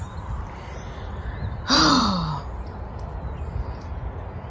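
A woman sighs once about two seconds in: a breathy exhale with her voice sliding down in pitch, over a steady low background rumble.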